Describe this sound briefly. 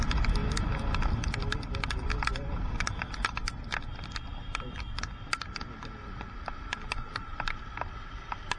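Motorcycle riding in the rain, wind and engine rush with raindrops ticking sharply and irregularly on the camera.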